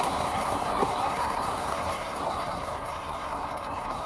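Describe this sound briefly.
Mercedes-Benz Axor 1840 truck's six-cylinder diesel engine idling steadily.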